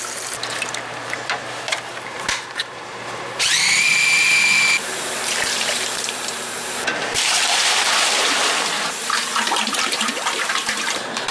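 Kitchen sounds: a few sharp knocks and, about three seconds in, an electric motor whining up to speed and running steadily for about a second and a half before cutting off abruptly. This is followed by a stretch of hissing, splashing noise like running water.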